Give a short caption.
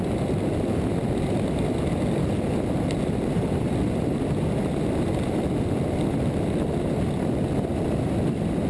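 A motorcycle cruising at road speed, heard through a camera mounted on the bike: a steady, loud rush of wind and engine noise.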